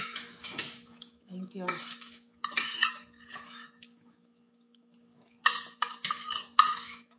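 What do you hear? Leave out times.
Cutlery scraping and clinking against a plate while eating, in repeated clusters of sharp clinks with short pauses. A faint steady hum runs underneath.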